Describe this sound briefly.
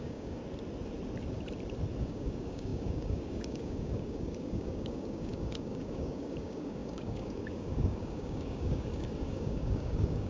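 Wind buffeting an action camera's microphone.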